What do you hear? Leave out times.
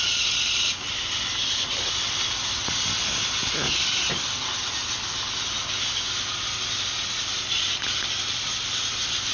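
Steady hiss of background room noise with a few faint clicks.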